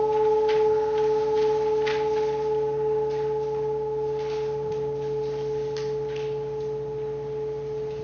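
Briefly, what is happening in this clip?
A bell or chime tone ringing out and slowly fading away, one clear pitch with a fainter higher overtone.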